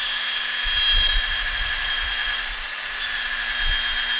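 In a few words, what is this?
circular saw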